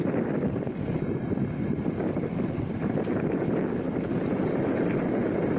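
Steady wind buffeting the microphone of a moving boat, a loud, even rumble with no clear rhythm.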